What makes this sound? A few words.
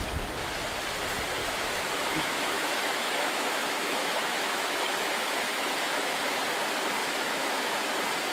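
stream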